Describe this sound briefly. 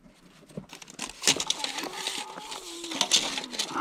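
A screwdriver ticks faintly against the knockout seal of a plastic electrical box.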